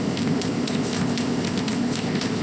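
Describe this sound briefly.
Small screwdriver tightening pan-head screws through a plastic encoder base plate into a servo motor's end plate.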